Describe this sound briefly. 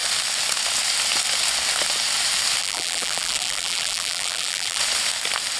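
Flaked trout frying in a pan.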